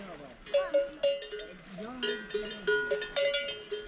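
Several livestock bells of different pitch clanking at irregular intervals, as animals with bells move about.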